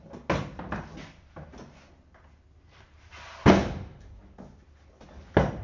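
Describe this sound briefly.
Office chair parts being handled.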